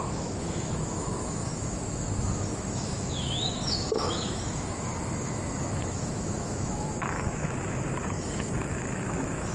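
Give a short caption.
A steady high-pitched chorus of insects buzzing in tropical forest, with a few brief clicks or calls breaking in.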